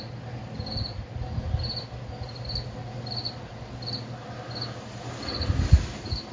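A cricket chirping steadily, short chirps at one high pitch about once every three-quarters of a second, over a faint low hum. A low thump about five and a half seconds in.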